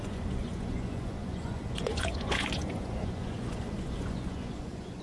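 A small object splashing into water, two quick splashes about two and two and a half seconds in, over a steady low rumble that fades away near the end.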